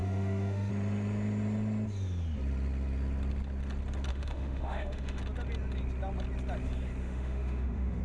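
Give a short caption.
Volkswagen Gol's engine heard from inside the cabin while driving, its note climbing steadily under acceleration.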